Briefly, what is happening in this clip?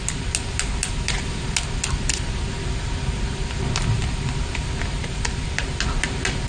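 Two hard, dry snack strips tapped against each other, giving quick runs of sharp clicks.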